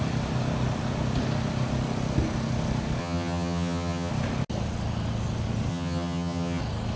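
An engine running steadily at a low, even hum, which drops out for an instant about four and a half seconds in and then continues unchanged.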